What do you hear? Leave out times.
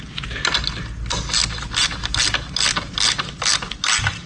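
Hand ratchet wrench clicking as the rear brake pedal's pivot bolt and nut are tightened down. It starts quietly.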